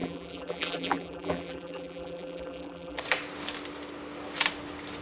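Scattered sharp knocks and clicks of work on the timber and bolted steel of a roof truss being dismantled, about six in all, over a steady mechanical hum.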